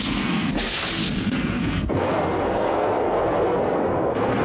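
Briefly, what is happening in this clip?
Battle sounds of artillery fire and explosions: a loud, continuous din of blasts.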